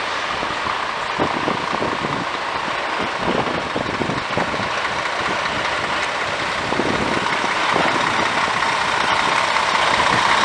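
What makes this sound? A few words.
truck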